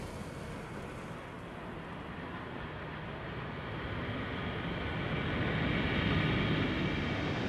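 Jet aircraft engine noise: a continuous rushing sound with a faint whine in it, swelling to its loudest about six seconds in and easing slightly after.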